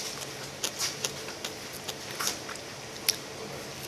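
Someone eating strawberry ice cream from a plastic spoon: soft mouth and spoon clicks scattered through, over a faint low steady hum.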